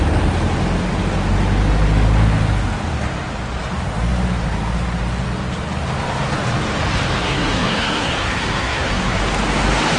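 Vans driving past on a wet road: a low engine drone as a Ford Transit goes by, then the hiss of tyres on wet asphalt that grows louder near the end.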